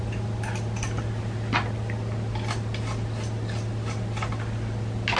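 Small clicks and light knocks from handling a partly disassembled camera and small tools, sparse at first, then a quick cluster of sharper clicks near the end, over a steady low hum.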